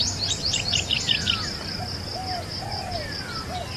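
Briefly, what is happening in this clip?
Rural dusk ambience.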